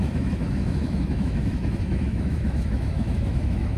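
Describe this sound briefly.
Freight train rolling past, a continuous low rumble of wheels on rail that slowly grows louder.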